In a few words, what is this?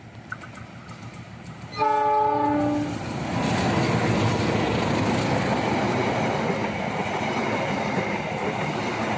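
train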